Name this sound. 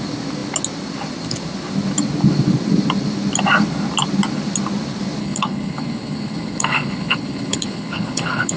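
computer mouse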